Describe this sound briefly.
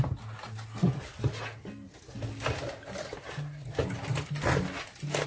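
Paper card and a thin wire string of fairy lights being handled: irregular rustling and light taps.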